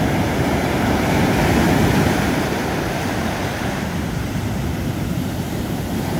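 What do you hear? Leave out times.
Atlantic surf breaking and washing up the beach.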